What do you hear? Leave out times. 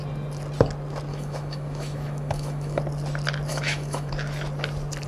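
Close-up crackly chewing of crunchy fried kremesan crumbs and rice.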